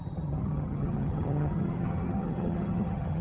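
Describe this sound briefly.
Yamaha R15M's single-cylinder engine running under way. It revs up and back down.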